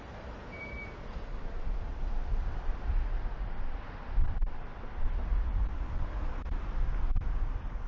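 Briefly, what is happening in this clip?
Road traffic on a city street, vehicles driving past.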